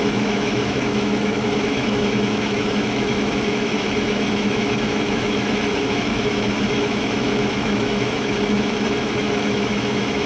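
Steady machine hum with several held low tones, unchanging throughout.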